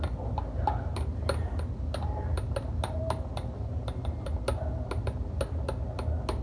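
Light taps on a clear drinking cup, many short sharp clicks at an uneven pace, several a second, played as a homemade rhythm.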